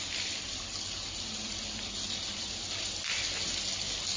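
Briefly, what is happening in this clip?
Steady rushing hiss of outdoor night ambience picked up by a handheld camera's microphone.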